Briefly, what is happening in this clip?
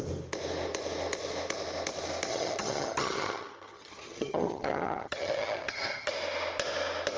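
Claw hammer driving small nails into a wooden birdhouse roof.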